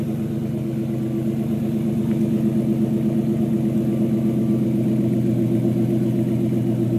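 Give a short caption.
Car engine idling through an aftermarket cat-back exhaust just after start-up, heard at the tailpipe.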